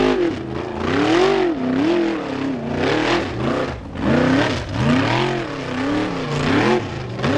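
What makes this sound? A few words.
race car engine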